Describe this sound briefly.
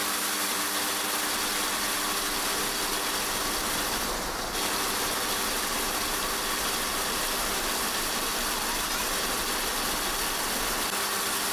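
Electric angle grinder driving three ceiling-fan blades at full speed, running loud and steady. The owner puts the noise down to a worn grinder bearing.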